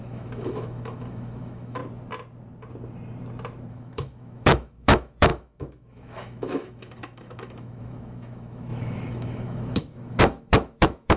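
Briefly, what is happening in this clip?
Hammer tapping a punch through plastic roof flashing to make bolt holes.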